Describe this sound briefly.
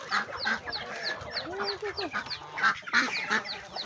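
Farmyard chickens clucking and white domestic geese honking together, a dense, continuous chatter of short calls.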